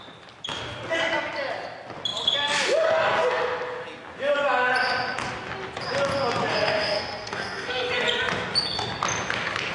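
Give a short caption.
Indoor basketball game: a basketball bouncing on a wooden gym floor and sneakers squeaking in many short, high chirps as players cut and stop, mixed with players' voices calling out.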